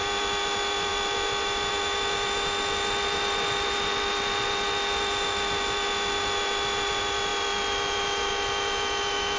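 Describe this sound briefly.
Steady electrical hum and whine from a light aircraft's headset intercom audio feed.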